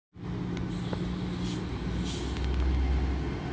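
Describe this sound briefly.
GWR Class 802 bi-mode train's underfloor diesel engines running as it pulls away on diesel power.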